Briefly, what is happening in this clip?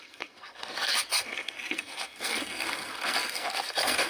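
Palmyra palm leaf being cut and split with a knife.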